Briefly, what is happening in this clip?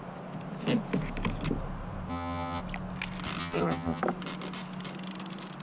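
Knocks and rattles of a fishing rod and tackle being handled in a small boat.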